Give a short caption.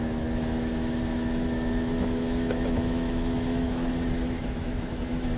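Small Polini-tuned moped engine running at a steady cruising speed, a constant high-pitched drone with wind and road noise.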